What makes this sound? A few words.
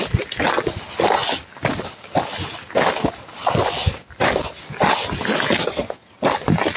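footsteps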